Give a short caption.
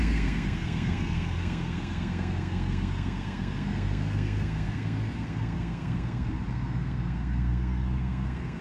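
City street traffic: a steady rumble and hiss of passing vehicles.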